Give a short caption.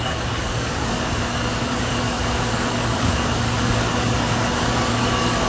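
Star SB-16D CNC Swiss-type lathe running a cut with coolant spraying: a steady hiss of coolant over the machine's hum.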